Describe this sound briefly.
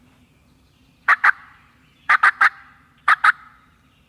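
Wild turkey calls.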